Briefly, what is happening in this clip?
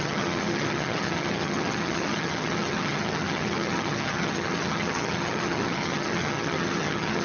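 Large commercial dishwashing machine running steadily: an even rushing noise with a constant hum under it.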